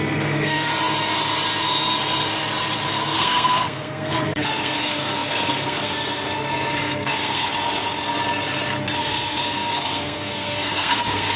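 Table saw running and crosscutting glued-up oak boards to rough length, the blade's steady whine under the noise of the cut, with a brief drop in loudness about four seconds in.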